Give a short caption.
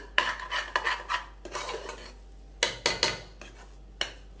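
A metal spoon scraping and clinking against the inside of an aluminium pressure cooker as thick cooked broken-wheat kichadi is stirred. The strokes come in uneven runs with short pauses, with a few sharper knocks of metal on metal.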